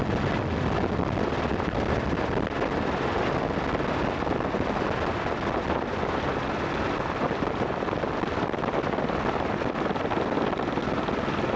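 Steady, even roar of a helicopter in flight, with a faint steady whine on top and no change in level.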